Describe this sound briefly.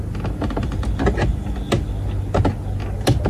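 Scattered sharp plastic clicks and taps from hands handling a wiring connector and trim in the instrument-cluster opening of a BMW X5 E70 dashboard, over a low steady hum.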